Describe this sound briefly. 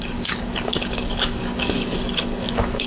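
Close-miked chewing and mouth sounds of a person eating cauliflower-crust pizza: irregular wet smacks and clicks with no steady rhythm. A faint steady hum lies underneath.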